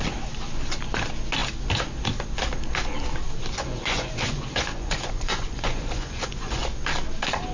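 A deck of tarot cards being shuffled by hand, the cards clicking and sliding against each other in a quick, irregular run of light snaps.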